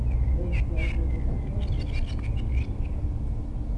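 Volvo B10BLE city bus's rear-mounted six-cylinder diesel engine idling while the bus stands still, heard from inside the cabin as a steady low rumble. A few faint high chirps and clicks come in over it during the first two seconds.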